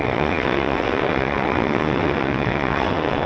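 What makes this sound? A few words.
jet engine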